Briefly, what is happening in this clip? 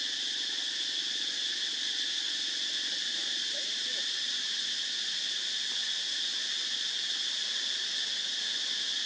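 Steady chorus of forest insects: a continuous high-pitched drone that holds level without a break.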